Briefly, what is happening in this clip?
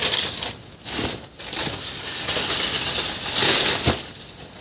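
Dry banana leaves rustling and crackling in irregular bursts under footsteps and handling as banana bunches are carried and loaded into a cart.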